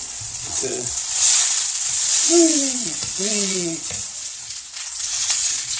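Frozen burgers sizzling in a cast-iron frying pan, with a spatula scraping the pan as it goes under them to turn them. Partway through come two short voice-like calls that fall in pitch, the louder of them a little under two and a half seconds in.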